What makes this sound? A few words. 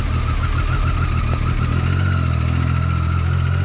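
motorcycle engine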